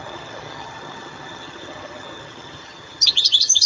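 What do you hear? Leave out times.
European goldfinch singing.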